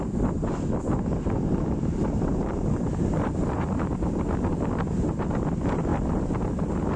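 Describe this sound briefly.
Wind and road noise of a moving non-AC sleeper bus, heard at its side window.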